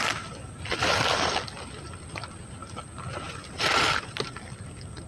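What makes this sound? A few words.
leaf rustling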